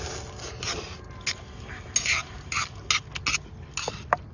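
Long metal chopsticks stirring wet ramen noodles in a black steel frying pan, scraping and clicking against the pan in a run of short irregular strokes.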